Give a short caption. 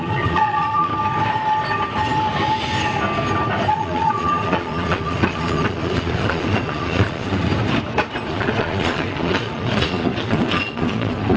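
Narrow-gauge steam locomotives and wooden coaches moving at low speed, with a dense run of clicks and knocks from wheels and couplings over the rail joints.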